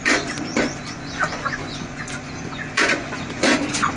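A live chicken clucking in the pan of a weighing scale. Two sharp knocks come, one just after the start and one about three seconds in.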